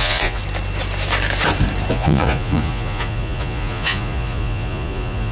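Snap fastener on a leather knife sheath popping open with one sharp click, then leather scraping and rustling as the knife is drawn out of the sheath. A lighter click follows about a second and a half later.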